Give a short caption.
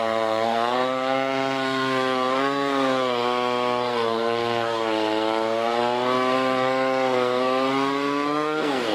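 Poulan-built Ridgid 590 two-stroke chainsaw with an unsharpened chain cutting through a log at full throttle, its engine note held down and wavering under load.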